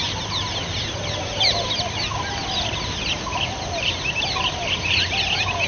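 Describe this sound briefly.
Dense chorus of small birds chirping and twittering, with occasional lower calls, over a steady high-pitched hum.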